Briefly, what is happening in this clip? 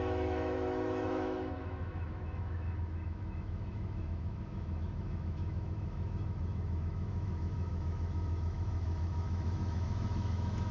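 Nathan Airchime K5HL horn on an approaching BNSF GE ES44C4 diesel locomotive sounding four blasts, long, long, short, long: the grade-crossing signal. Under the horn, the locomotive's low engine rumble grows louder as it draws near.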